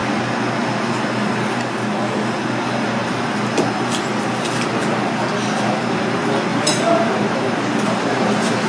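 Steady background noise of a small kitchen: a constant low hum with faint, indistinct voices and a few light clicks.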